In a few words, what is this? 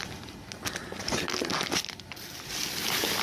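plastic bag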